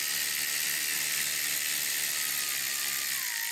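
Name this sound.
power tool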